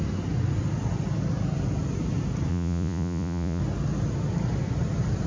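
Steady low rumble with a hiss over it, unchanging throughout.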